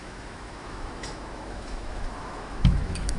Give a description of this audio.
Sitting, drinking coffee, talking